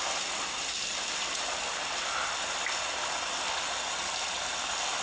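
Shower running: water spraying steadily from a showerhead and splashing onto a person.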